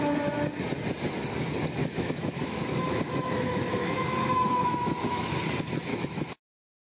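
Electric multiple-unit local train running past close by, a dense rumble and rattle of wheels on the rails with a few steady whining tones over it. The sound cuts off abruptly near the end.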